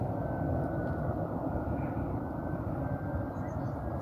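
Airbus A320 jet airliner's engines: a steady rumble with a faint high whine held through it.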